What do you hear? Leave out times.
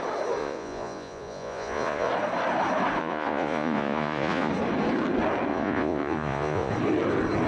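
Jet noise from a Belgian Air Force F-16 MLU's Pratt & Whitney F100 turbofan as the fighter manoeuvres overhead.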